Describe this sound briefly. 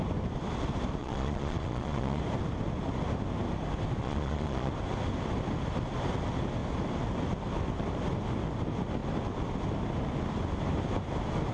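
Steady wind rushing over the camera microphone on a Can-Am Spyder RS-S three-wheeled motorcycle riding at road speed, with engine and tyre noise underneath.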